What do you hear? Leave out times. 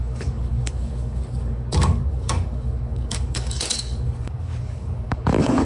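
Locking pliers clamped on a car's rear leaf spring released and pulled off: a few sharp metallic clicks and snaps.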